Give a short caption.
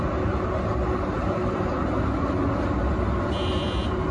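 Yarra Trams A2-class tram running steadily along street track, a continuous rumble of wheels on rails and running gear heard from the front of the tram.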